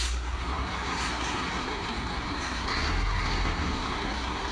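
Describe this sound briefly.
Diesel engine of a front-lift garbage truck running as it approaches, growing louder as it passes close.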